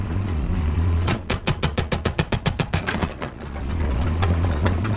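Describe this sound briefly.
CAT 432F backhoe loader's diesel engine running steadily.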